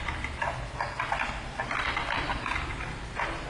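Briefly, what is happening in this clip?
Computer keyboard keys clicking.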